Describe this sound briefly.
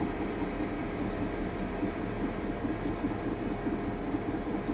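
CAT D6 bulldozer working under load.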